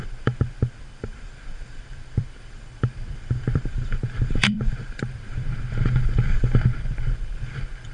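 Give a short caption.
Snowboard carving through deep powder, heard from a camera worn by the rider: a steady low rumble of board on snow and wind, with frequent small knocks.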